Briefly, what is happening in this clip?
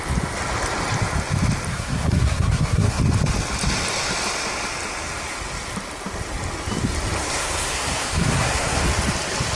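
Shallow water trickling and running over a rocky tidal shelf, with wind gusting on the microphone.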